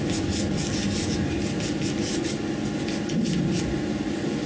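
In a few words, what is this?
paintbrush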